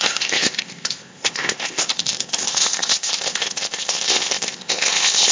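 A foil trading-card booster pack wrapper crinkling as it is handled, with a louder burst of crackling just before the end as the pack is torn open.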